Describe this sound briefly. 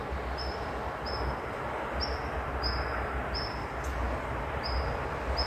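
A small animal chirping.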